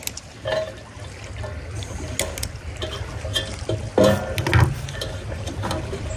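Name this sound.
heater guard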